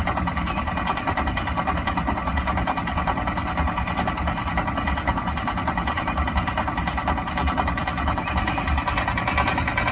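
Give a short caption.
Rotating-globe mechanism of a 1976 Schlitz lighted beer sign running, with a faint steady ticking like an old wind-up alarm clock over a low hum; the seller takes the ticking to be probably normal for its design and age.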